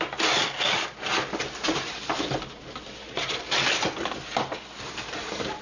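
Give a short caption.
Cardboard packaging being slid out of a box and handled: irregular rustling and scraping, with many sharp clicks and knocks against the table.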